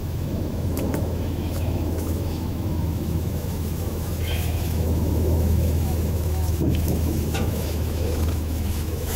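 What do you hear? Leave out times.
Dry grass tinder rustling and crackling faintly as a hand presses it into a nest and gathers it up, over a steady low hum.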